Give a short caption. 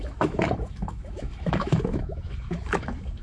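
Water lapping and slapping against the side of a small boat's hull, a run of short irregular splashes.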